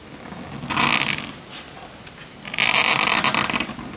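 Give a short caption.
Goose quill scratching across hot-pressed Saunders Waterford paper dusted with gum sandarac as letters are written.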